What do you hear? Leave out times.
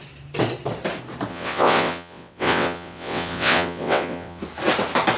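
Cardboard shipping box being opened by hand: tape torn, flaps pulled back, and packaging rustling, with items inside knocking together as they are taken out, in a run of irregular scrapes and knocks.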